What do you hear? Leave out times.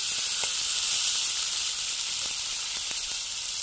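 Masala-coated whole fish frying in oil on a hot tawa.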